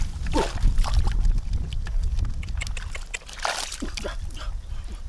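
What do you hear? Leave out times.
Water splashing and sloshing in shallow water, irregular and continuous, as someone wades and works through it while fishing.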